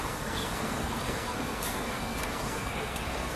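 Steady city street traffic noise, a continuous low rumble of passing vehicles with no single event standing out.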